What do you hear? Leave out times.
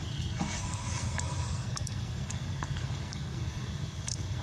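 Pool water splashing and dripping as a young macaque swims and clambers out.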